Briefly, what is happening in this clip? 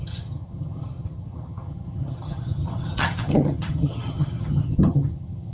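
Knocks and clunks on a pickup truck's tailgate and bed.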